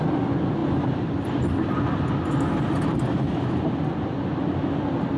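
Steady road and tyre noise of a car cruising on a highway, heard from inside the cabin.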